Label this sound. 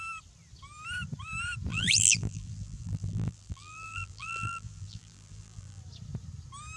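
animal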